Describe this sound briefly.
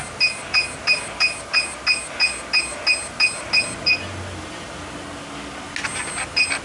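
HIFU face-lifting machine beeping with each shot it fires.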